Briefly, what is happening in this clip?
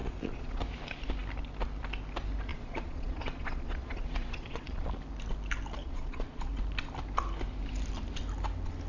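Close-up chewing and biting of crispy fried bánh khọt, Vietnamese mini rice-flour pancakes with a pork filling, with many small sharp crunches and crackles.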